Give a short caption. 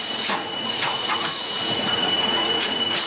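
SP-1220A automatic juice cup filling and sealing machine running, a continuous mechanical clatter of irregular clicks and knocks with a steady high-pitched tone over it.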